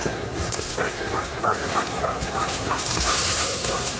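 Hunting dogs barking and yipping in a steady run of short calls, with a brief rustle of brush about three seconds in.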